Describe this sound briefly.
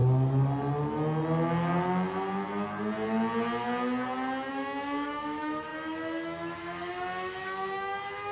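2014 Suzuki GSX-R750's inline-four, with its catalytic converter deleted and an M4 slip-on exhaust, running on a chassis dyno during a tuning pull.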